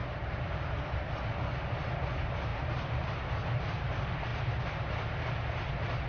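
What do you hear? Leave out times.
Two DR class 120 (Soviet M62) diesel locomotives with 14D40 two-stroke V12 engines working under load on an uphill grade.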